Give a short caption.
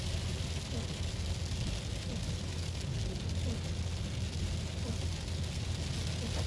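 A car driving on a wet road in rain, heard from inside the cabin: a steady low rumble of engine and road noise under an even hiss of tyres on wet pavement and rain.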